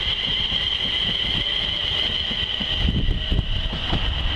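London Midland Class 350 Desiro electric multiple unit trains running on the line: a steady rumble of the train with a steady high-pitched tone over it, the low rumble growing heavier about three seconds in as a unit approaches.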